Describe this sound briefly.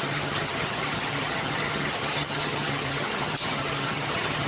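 Cat lapping milk from a saucer: small, irregular wet clicks over a steady background hiss and low hum.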